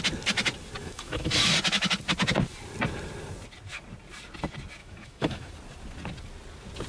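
Light handling sounds of wooden stool parts and a bar clamp on a workbench. There is a quick run of small clicks at the start and a short scraping rustle about two seconds in, then a few separate clicks and knocks as the stool top is set on its frame and a one-handed bar clamp is fitted to it.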